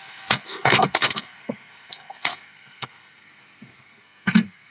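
A handful of short, sharp knocks and clicks of hard objects being handled and set down: a quick cluster about a second in, one near the middle and a loud single knock near the end.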